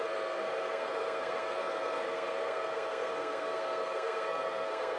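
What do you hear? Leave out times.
Hair dryer running steadily: an even rush of air with a constant whine held on a few fixed pitches.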